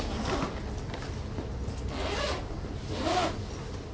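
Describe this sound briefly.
Zipper of a large fabric duffel bag being pulled open in several short drawn strokes.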